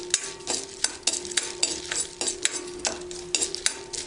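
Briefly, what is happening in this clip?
Metal spoon stirring and scraping in a small metal pan on a gas stove.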